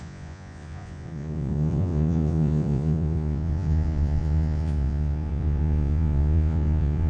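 Jet airliner cabin noise heard from a window seat: a steady low rumble of engines and rushing air that comes up loud about one and a half seconds in, through the descent and onto the runway on landing.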